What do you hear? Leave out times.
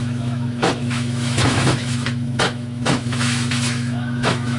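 Clothes being handled and dropped into the plastic tub of a top-loading washing machine.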